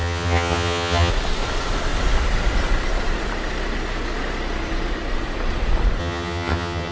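Range Rover on all-terrain tyres crawling slowly over a rocky dirt trail and pulling away: a low engine rumble and tyre noise over rock, with a few sharp clicks of stones.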